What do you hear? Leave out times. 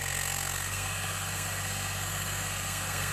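Swaraj 735 FE tractor's three-cylinder diesel engine running hard while stuck in deep mud with a loaded trolley.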